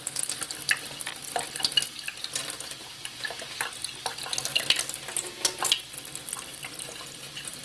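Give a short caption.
A thin stream of tap water running steadily into a sink, broken by many small irregular splashes and clicks as a Maine Coon cat laps at the falling stream.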